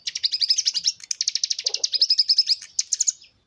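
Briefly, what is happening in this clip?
A young cigun (ciblek gunung, a prinia) singing: short twittering phrases.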